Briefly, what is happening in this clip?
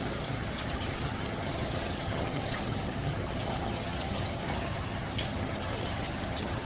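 Traffic and construction-site noise.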